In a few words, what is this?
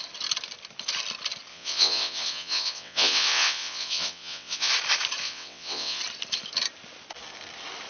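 tongs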